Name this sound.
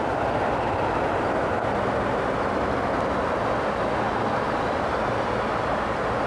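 engine rumble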